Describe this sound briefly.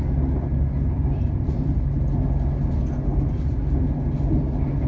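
Cabin noise of a diesel passenger train under way: a steady low rumble of running gear and engine.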